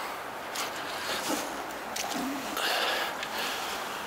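A breathy sniff or exhale close to the microphone, about three seconds in, over a quiet outdoor background with a couple of faint clicks.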